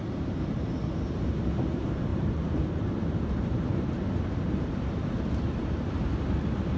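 Automatic car wash equipment running around the car, a loud steady rumble muffled through the car's cabin, getting a little louder about a second in.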